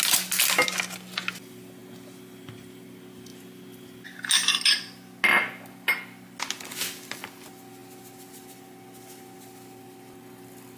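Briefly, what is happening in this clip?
Cooking sounds at a saucepan making apple pie filling.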